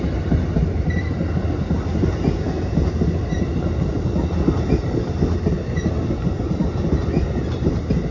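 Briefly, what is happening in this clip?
Amtrak passenger train passing at speed.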